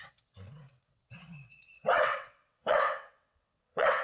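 Corgi barking at a squirrel up a tree: three loud barks, the first about two seconds in, the others about a second apart.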